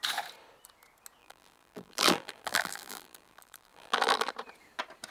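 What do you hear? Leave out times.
Cordless drill driver running in about five short bursts, driving small screws through a timber corner block into the underside of a worktop.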